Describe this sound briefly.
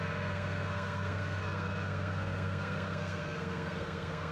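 Engines of heavy earth-moving equipment (wheel loader, bulldozer, dump trucks) running as a steady low drone, shifting in pitch a few times.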